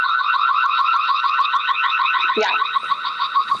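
Ring Spotlight Cam's built-in siren sounding: a loud, ear-piercing rapid warble of about eight pulses a second. It cuts off near the end.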